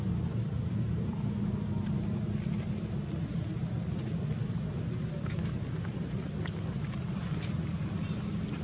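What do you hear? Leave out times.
An engine running steadily at idle close by, a low, even hum.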